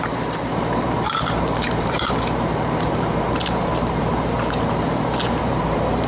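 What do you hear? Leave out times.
A person chewing and smacking their lips close to the microphone while eating.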